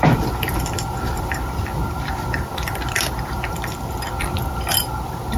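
Cat crunching dry kibble, faint, with a few sharp clicks scattered through. The first and loudest comes just after the start.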